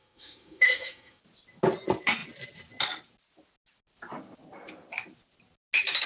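Metal cocktail shaker tins and glassware clinking and knocking as they are handled on a bar counter, faint. There are sharp clinks about a second in and a quick run of knocks around two to three seconds in.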